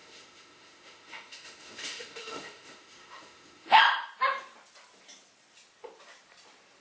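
Dogs barking in play: two loud, sharp barks in quick succession about four seconds in, with a few fainter barks before and after.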